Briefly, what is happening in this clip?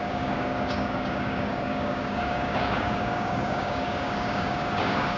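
Steady drone of shipyard machinery, with a steady hum and a lower tone running under an even noise and a few faint knocks.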